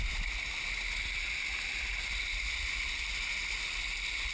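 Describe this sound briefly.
Steady rushing of a small waterfall spilling down the rock face close by.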